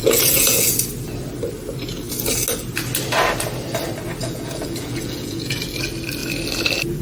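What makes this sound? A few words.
tea making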